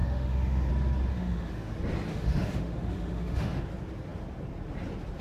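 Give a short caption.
Optare Versa single-deck bus heard from inside the cabin while under way.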